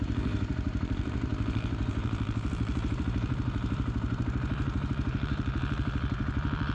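Dirt bike engine running steadily close to the microphone at a constant pitch, its exhaust pulsing evenly.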